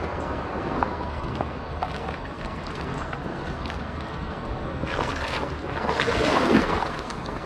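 Shallow creek water running steadily, then splashing and sloshing from about four and a half seconds in, loudest near the end.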